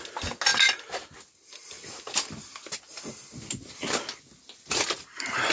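Irregular crunches, scrapes and knocks of someone moving over rough, loose rock in a cramped mine passage, the loudest knock about half a second in.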